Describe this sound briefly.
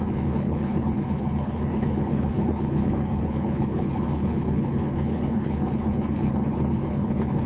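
Cummins ISL9 diesel engine of a 2011 NABI 416.15 transit bus, heard from on board, running at a steady speed with an even hum that holds one pitch throughout.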